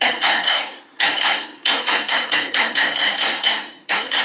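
Small hammer tapping an electric motor's end cover down onto the shaft's new bearing to seat it evenly. Quick strings of light, ringing metal taps, about five a second, broken by short pauses.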